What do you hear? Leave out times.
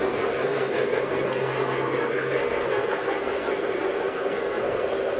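G-scale garden railway model trains running on the track: a steady whir of motors and wheels.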